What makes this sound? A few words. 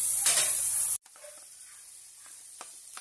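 frying food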